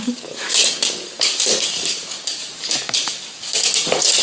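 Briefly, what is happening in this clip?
A small dog's claws clicking and scrabbling on a hard wood floor as it plays with a ball toy.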